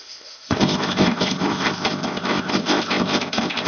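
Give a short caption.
Insects chirping steadily.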